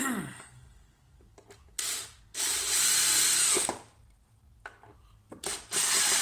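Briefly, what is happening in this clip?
Cordless drill driver driving wood screws into chipboard. A couple of short blips of the motor come first.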